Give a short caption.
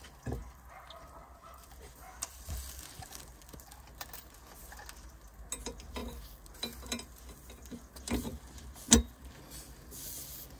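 Steel chains clinking and knocking against the iron hooks on the rim of a clay tandoor as whole chickens are hung over the coals.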